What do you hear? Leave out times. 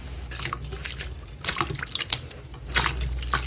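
Hands squishing and pressing glossy slime, making sharp sticky clicks and pops.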